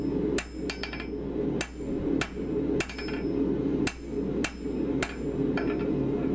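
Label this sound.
hammer on anvil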